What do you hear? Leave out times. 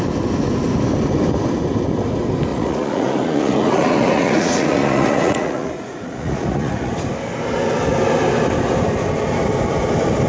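Dyna-Glo Delux propane forced-air (torpedo) heater running.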